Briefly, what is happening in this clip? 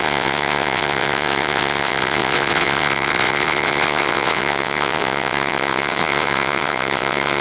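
Diesel tractor engine running steadily.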